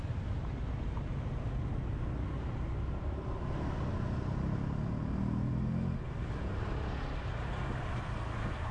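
Wind rumble on the microphone of a rider on the road, with traffic noise. An engine revs up, rising in pitch from about three and a half seconds in, and eases off at about six seconds.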